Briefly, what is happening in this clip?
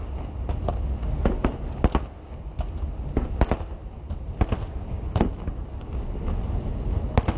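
Japanese aerial firework shells bursting.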